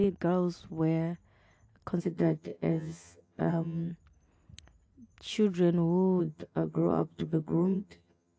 in the grounds of Tusimpe Mission, Binga - ...daily life of a young woman in Binga...
Bulemu works in a local Supermarket and is currently the breadwinner for her family... here she describes for us how we can imagine the life of young women in Binga to look like...
By now Bulemu, is working as a volunteer in a kita in Bielefeld... she is one of 16 young people from the global Souths to participate in a South – North exchange programme at Welthaus Bielefeld in Germany...
Binga, Zimbabwe, 11 November, ~21:00